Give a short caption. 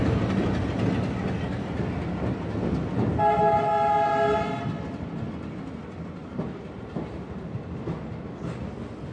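Passenger train coaches rolling past on arrival, with dense wheel and rail noise and clickety-clack over the rail joints.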